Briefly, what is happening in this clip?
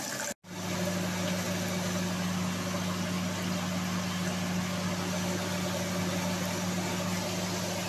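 Chips frying in a wok of hot oil, the oil bubbling steadily over a constant low hum.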